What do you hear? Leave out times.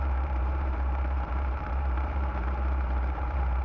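Junior dragster's single-cylinder engine running, heard from a camera mounted on the car's side.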